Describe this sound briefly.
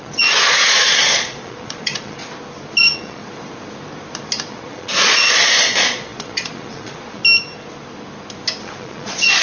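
Four-channel RF remote control kit being switched: sharp clicks of buttons and relays.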